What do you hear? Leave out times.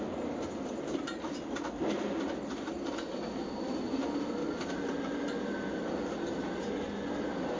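Ship-to-shore container crane's hoist machinery running steadily as the spreader is lowered into and raised from a ship's hold: a continuous rattling mechanical clatter.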